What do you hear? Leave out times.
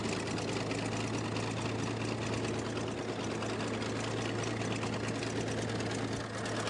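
Old crawler dozer's diesel engine running steadily.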